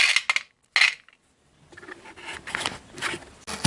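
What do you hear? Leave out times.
Small loose metal parts clinking and rattling.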